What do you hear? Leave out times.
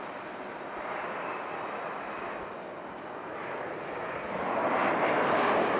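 Jet engines of a Japan Airlines Boeing 737-800 after touchdown, rolling out on the runway.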